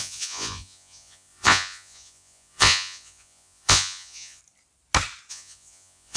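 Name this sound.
hatchet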